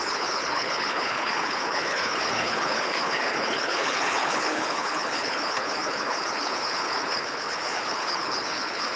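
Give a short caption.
A chorus of insects trilling, high-pitched and steady without a break, over a low even hiss of outdoor background noise.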